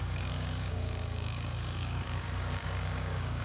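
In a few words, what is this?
vehicle engine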